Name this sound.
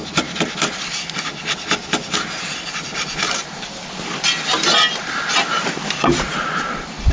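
woodworking tool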